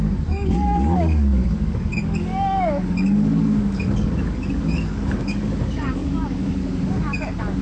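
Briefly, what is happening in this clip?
Off-road jeep engine running at low revs on a bumpy dirt track, with scattered knocks and rattles from the jolting.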